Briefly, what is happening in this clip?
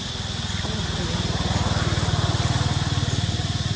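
A small engine running unseen.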